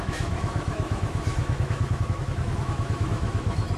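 Motorcycle engine running at low speed, a steady low pulsing beat.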